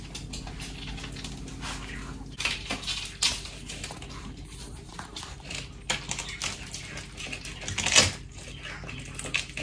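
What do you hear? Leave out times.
Two small dogs, a Pomeranian and a Maltipoo, moving about and picking up scraps of egg on a hard wooden floor: quiet, scattered clicks of claws and mouths.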